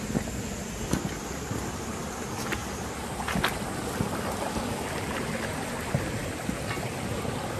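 Shallow mountain stream running over pebbles and rocks: a steady rush of flowing water, with a few short sharp clicks.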